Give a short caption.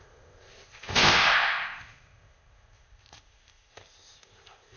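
A fly buzzing on and off, its drone coming and going as it moves about.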